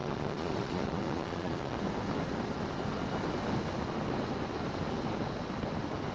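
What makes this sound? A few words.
motorcycle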